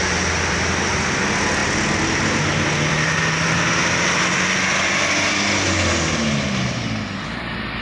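Engines of heavy trucks passing close by, running loud over steady tyre and road noise. About two thirds of the way through, an engine note falls in pitch as a truck goes past, and the sound then eases a little.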